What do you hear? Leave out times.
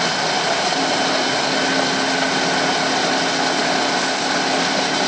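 Fire engines running at the scene.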